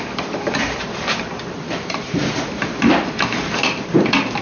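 Irregular small clicks, taps and rubbing from a hand tool and electrical cable being worked at a wall outlet box, with a cluster of sharper clicks about three to four and a half seconds in.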